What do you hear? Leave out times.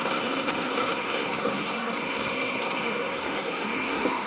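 Electric mixer-grinder running with a small dry-grinding jar, grinding whole cumin, coriander seeds, cardamom, cloves and cinnamon into powder.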